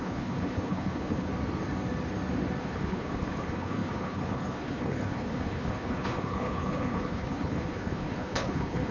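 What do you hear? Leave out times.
Horizontal hydraulic baler running with a steady mechanical hum and whine.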